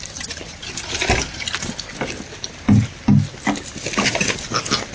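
Gray langurs drinking from a plastic tub of water, with many small wet clicks of lapping and slurping. Two short low grunts come a moment apart about three seconds in.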